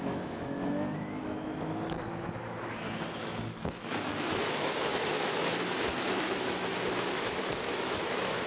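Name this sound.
personal watercraft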